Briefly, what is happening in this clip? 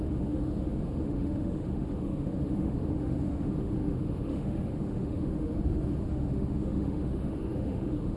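A car driving along a highway: a steady low rumble of tyres and engine that holds even throughout.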